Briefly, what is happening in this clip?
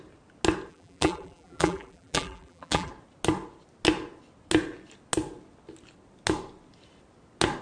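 Rubber balloon skins of Kyoho grape jelly balls snapping off one after another as each is pricked with a toothpick.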